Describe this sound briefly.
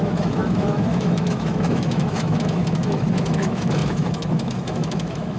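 Slow street traffic: a steady low engine hum from the vehicle and the motorbikes close ahead, with scattered light clicks and faint voices of people in the street.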